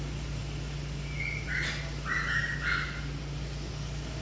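Four short, high calls in quick succession, of the kind an animal or bird makes, from about one and a half to three seconds in, over a steady low hum.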